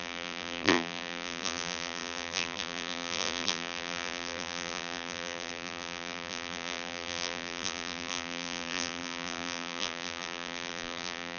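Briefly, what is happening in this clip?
Tissue paper crinkling and rustling faintly as hands press and glue petals around a paper rose, in scattered soft crackles.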